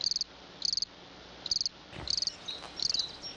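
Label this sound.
cricket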